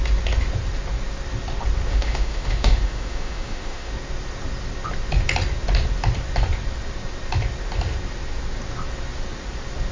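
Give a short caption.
Typing on a computer keyboard: irregular runs of keystrokes with short pauses between them, as login credentials and IP addresses are entered.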